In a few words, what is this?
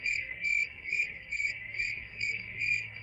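cricket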